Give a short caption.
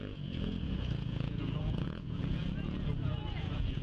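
Enduro motorcycle engines revving up and down as the bikes ride the course, with people talking nearby.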